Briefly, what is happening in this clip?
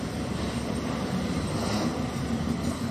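Passenger train running through the station.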